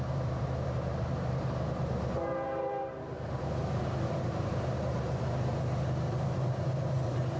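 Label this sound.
train horn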